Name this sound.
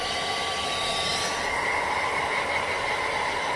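hair dryer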